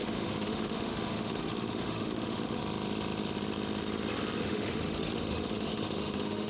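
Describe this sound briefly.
Maruyama MB2003 brushcutter engine head revved by hand in a run of quick blips, its pitch rising and falling.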